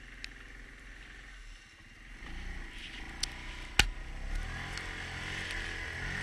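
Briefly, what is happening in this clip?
Yamaha Grizzly ATV on snow tracks, its single-cylinder four-stroke engine under throttle.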